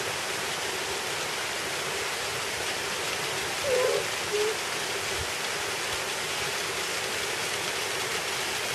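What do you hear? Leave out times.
Small waterfall running in thin streams over mossy rock: a steady, even rush of water.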